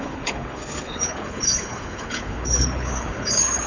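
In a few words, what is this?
vehicle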